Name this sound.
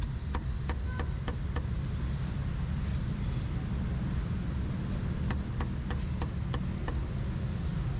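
cleaver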